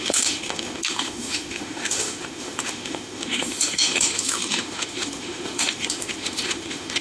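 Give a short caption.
Chopsticks clicking and clinking against a bowl of noodle soup, irregular small clicks, with quiet chewing.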